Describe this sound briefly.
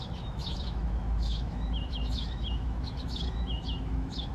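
Eurasian tree sparrow nestlings giving begging calls from a nest box.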